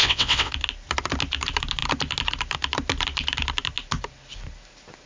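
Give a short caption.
Fast typing on a Dreadnought custom mechanical keyboard fitted with lubed Everglide Aqua King linear switches and lubed Everglide V2 stabilizers.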